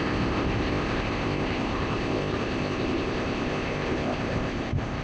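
Steady street traffic noise with a vehicle engine running, and a single short click near the end.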